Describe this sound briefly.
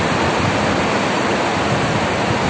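Steady hiss of background noise.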